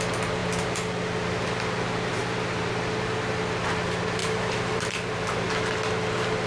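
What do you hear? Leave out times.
Steady mechanical hum.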